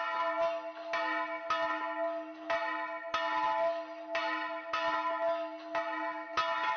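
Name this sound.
church bell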